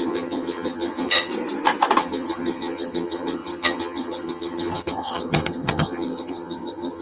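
A spoon spreading cream in a glass bowl, clinking against the glass: one sharp clink about a second in, a quick run of clinks around two seconds, another near four, and a few more around six. A steady low hum lies underneath.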